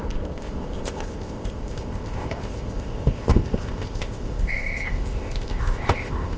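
Hands rubbing barbecue sauce into a raw whole chicken, making irregular wet smacks and clicks. A brief high tone sounds about four and a half seconds in.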